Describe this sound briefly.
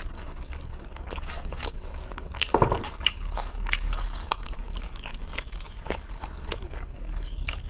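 A person eating rice with mutton head and chicken curry close to the microphone: wet chewing with many sharp clicks and crunchy bites.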